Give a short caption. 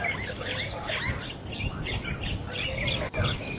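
Many small birds chirping and twittering in quick, overlapping calls, with a low rumble now and then underneath.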